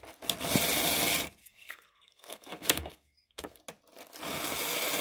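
OO-scale model locomotive's small motor whirring as its driving wheels spin against the wire brushes of a Gaugemaster GM60 wheel-cleaning unit, with a scrubbing hiss. It runs in stop-start spells, a short one about half a second in and a steadier one from about four seconds in, as the unit keeps jamming up.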